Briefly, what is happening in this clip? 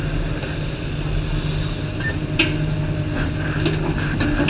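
Komatsu 350 excavator's diesel engine running steadily, heard inside the cab while the machine digs. A few sharp knocks stand out.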